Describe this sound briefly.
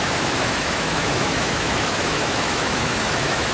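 Stream of muddy water rushing over rocks: a steady, unbroken rush of water.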